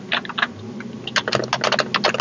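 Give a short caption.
Computer keyboard keys clicking while a login is typed into a Chromebox: a few scattered keystrokes.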